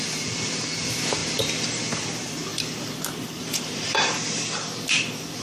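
Metal fork clinking against a plate and teeth while eating, a handful of sharp clinks in the second half, the loudest two about four and five seconds in, over a steady low hum.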